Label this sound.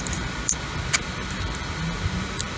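blade on plastic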